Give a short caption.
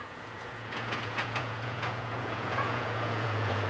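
Train noise in a railway yard.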